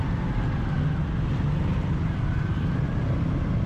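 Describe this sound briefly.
Motorcycle engine running steadily at low speed in slow, congested city traffic, with the surrounding traffic noise around it.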